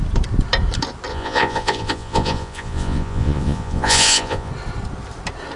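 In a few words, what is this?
socket ratchet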